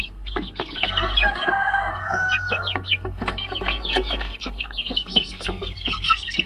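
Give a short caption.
Young silver laced Wyandotte chicks, 39 days old, peeping and cheeping in a constant chorus of short high notes.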